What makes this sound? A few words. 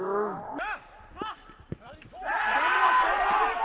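shouting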